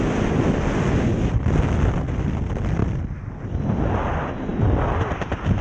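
Freefall wind blasting over the camera microphone during a skydive, a loud steady rush with a short lull about three seconds in. Near the end it breaks into a rapid flutter, several beats a second.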